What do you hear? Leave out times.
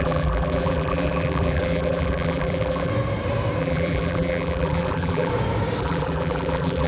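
MTR M-Train electric multiple unit running through an underground tunnel, heard from inside the car: a steady wheel-and-track rumble under the whine of the traction motors.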